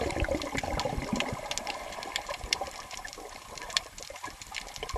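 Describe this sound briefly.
Water heard through an action camera's microphone held underwater while snorkelling.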